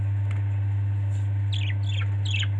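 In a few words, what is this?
budgie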